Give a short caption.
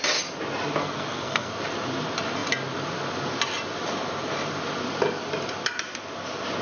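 Sugar syrup boiling hard in a kadai, a steady bubbling hiss, while a metal mesh strainer clinks and scrapes against the pan as the scum is skimmed off the top.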